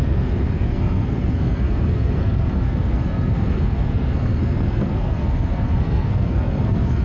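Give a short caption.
Cabin noise of a Boeing 787-8 airliner on final approach: a steady low rumble of airflow and its Rolls-Royce Trent 1000 engines.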